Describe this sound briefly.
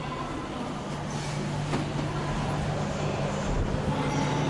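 Shinkansen train at a station platform.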